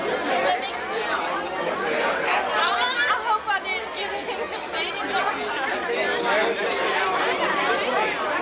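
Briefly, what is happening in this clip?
Many people chatting at once: overlapping voices with no single speaker standing out, continuous throughout.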